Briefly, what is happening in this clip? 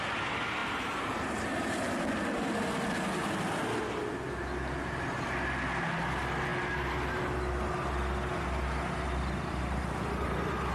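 Highway traffic: big intercity coaches passing at speed, a steady rush of tyre and engine noise.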